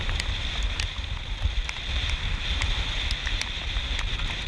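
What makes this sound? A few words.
boat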